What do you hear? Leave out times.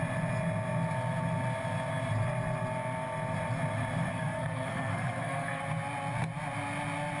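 BMW M3 race car engine heard from inside the cabin, running hard on track, its pitch climbing slowly under acceleration and dropping back now and then.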